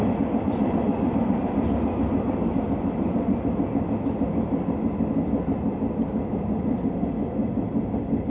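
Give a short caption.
JNR 103-series electric train's running noise heard from the driver's cab: steady rumble of wheels and motors on the track, gradually getting quieter as the train slows toward a station.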